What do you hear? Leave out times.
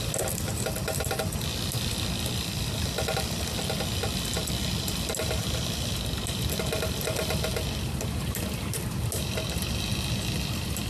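Radio-controlled model crawler crane working: its small electric motors whine faintly as it swings and works the clamshell bucket.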